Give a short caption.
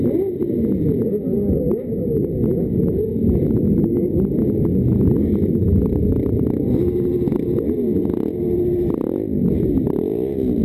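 Motorcycle engines running at low speed and being blipped, their pitch rising and falling again and again, heard muffled.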